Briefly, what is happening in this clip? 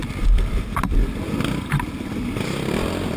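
Dirt bike engine being ridden off-road, its revs rising and falling with the throttle.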